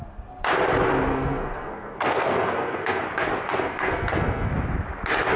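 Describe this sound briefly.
Heavy weapons fire from tanks and machine guns, echoing across a town.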